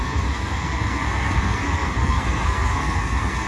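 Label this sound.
freight train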